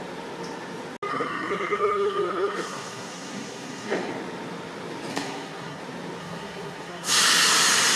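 São Paulo Metro Line 1 train at the platform: a steady door-closing warning tone sounds for about a second and a half, the doors slide shut a little later, and near the end a loud hiss of released air comes from the train.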